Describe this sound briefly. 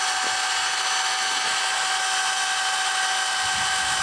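Half-inch electric drill running steadily at full speed with a high whine, spinning a long length of steel fencing wire chucked in it. The twist this puts into the wire takes the temper out of it and straightens it.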